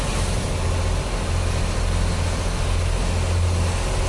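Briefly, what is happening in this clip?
Truck engine running steadily while driving, heard from inside the cab.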